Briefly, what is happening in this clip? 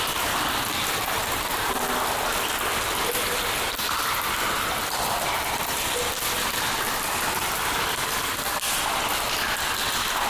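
Water dripping in a cave: a steady patter of many drops, with single louder drips plinking now and then.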